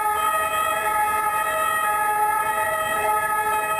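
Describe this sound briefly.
Emergency vehicle's two-tone siren sounding steadily, switching back and forth between two pitches, over street traffic.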